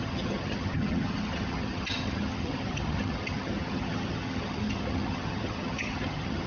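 Eating sounds from a meal taken with chopsticks: five sharp clicks, about one every second and a half, over a steady low hum. A short low sound comes about a second in.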